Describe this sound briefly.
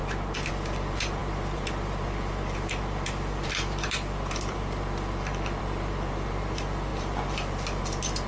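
Small screwdriver working the screws of a brass Corbin cabinet lock's back plate.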